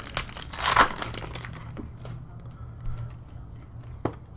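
Foil wrapper of a baseball card pack crinkling, loudest about a second in, then the softer rustle and flick of trading cards being handled and flipped through.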